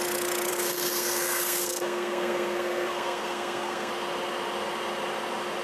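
SuperMax 16-32 drum sander, a 1.5 horsepower machine, running as its conveyor feeds an end-grain hardwood cutting board under the abrasive drum, with a gritty sanding hiss over a steady motor hum. The high hiss drops away about one and a half seconds in, leaving the machine's steady running sound.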